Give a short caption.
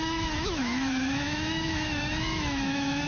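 FPV quadcopter's electric motors and propellers whining steadily, the pitch wavering up and down with throttle.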